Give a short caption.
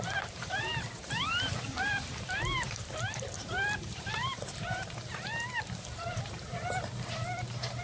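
Newborn Jack Russell terrier puppies squeaking.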